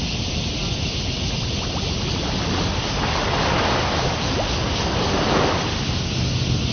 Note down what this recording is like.
On the river bank, Upcoming typhoon, Cicadas cry, Sound tide, Aircraft flying through, Zoom H2n MS+XY